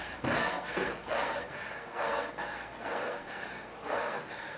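A man breathing hard and fast through his mouth after an all-out treadmill sprint in low-oxygen air, about one heavy breath each second: he is out of breath and short of oxygen.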